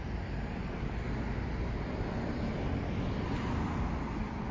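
Street traffic: a steady low rumble of car engines and tyres on the road, swelling slightly in the second half as a car drives past close by.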